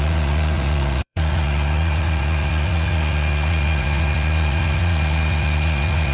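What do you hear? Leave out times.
Fishing boat's engine running steadily as the boat cruises through the water, a constant low drone broken by four brief gaps.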